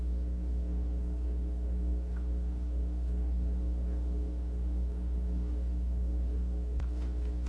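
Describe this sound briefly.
Steady electrical mains hum, a low buzz with a stack of overtones, with a few faint ticks.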